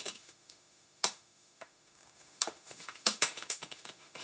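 A clear plastic water bottle being handled, giving a scattering of sharp clicks and crackles of the plastic, sparse early on and bunching together in the second half.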